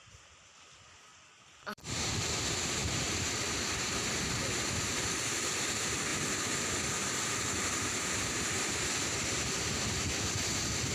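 Steady rushing of foaming white water churning through a concrete channel, starting suddenly about two seconds in.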